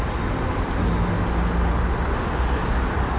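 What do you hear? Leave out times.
Heavy road traffic noise: a steady, dense wash of passing cars and trucks with a strong low rumble.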